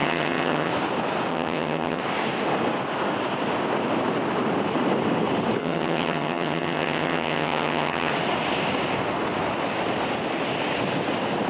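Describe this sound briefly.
Boeing 737-800's CFM56-7B turbofan engines running at low taxi thrust: a steady jet noise that swells slightly now and then.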